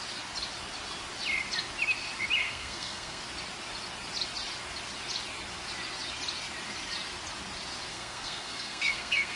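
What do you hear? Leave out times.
Nature ambience.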